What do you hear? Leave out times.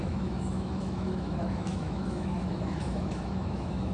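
Steady room hum with a constant low drone, with a few small light clicks scattered through it.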